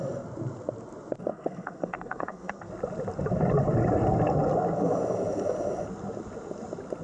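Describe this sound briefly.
Scuba diver's regulator breathing picked up by an underwater camera.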